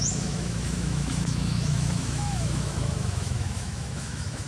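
Outdoor ambience: a steady low rumble with a few brief, high chirps from birds, one right at the start and a fainter one about one and a half seconds in.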